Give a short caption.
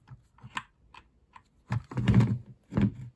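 Irregular small plastic clicks and taps as hands and a screwdriver work the cables and plug a connector back into the circuit board of a blade hand dryer's open plastic casing.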